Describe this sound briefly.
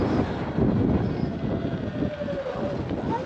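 Sur-Ron electric dirt bike being ridden: a wavering electric motor and drive whine that rises and falls in pitch with speed, over a rushing noise.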